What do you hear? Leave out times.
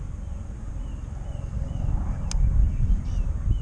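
Wind rumbling on the microphone.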